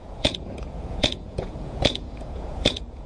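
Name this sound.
paintball marker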